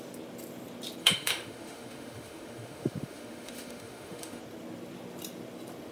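Metal clinks of a compression gauge's hose and fitting being handled at the spark-plug holes of a Continental flathead four-cylinder: two sharp clinks about a second in and a softer knock around three seconds. A steady background hum runs underneath.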